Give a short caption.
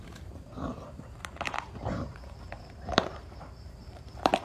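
A pit bull biting and scuffling with a snake on dirt ground: scattered short snaps and scrapes.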